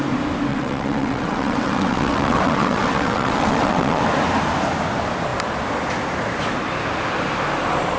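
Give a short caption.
Road traffic: a car passes on the street.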